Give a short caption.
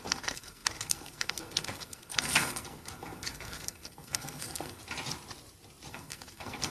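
A pet parrot foraging for seeds on a paper-lined cage floor: irregular light pecking taps and rustles, with a few louder knocks and clatters from the small seed cup it forages in.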